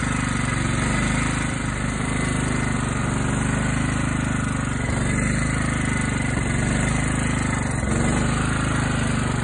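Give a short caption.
Riding lawn mower's engine being started.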